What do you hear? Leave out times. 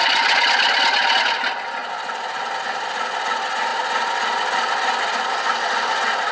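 Recorded Class 47 diesel sound from an ESU sound decoder, played through a model locomotive's small speaker.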